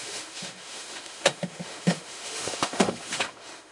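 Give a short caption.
Rustling and flapping of a Cabbunk children's fabric travel bed as it is handled and spread over van seats, with scattered knocks and taps at irregular moments.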